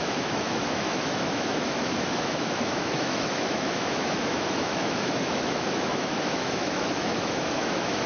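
A river in flood, its muddy floodwater rushing and churning past bushes on the bank: a loud, steady rush of water.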